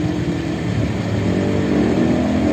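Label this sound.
vehicle engine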